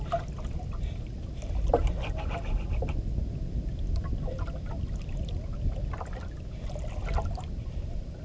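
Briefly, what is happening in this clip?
Water lapping and splashing around a small outrigger boat over a steady low rumble, with scattered light knocks.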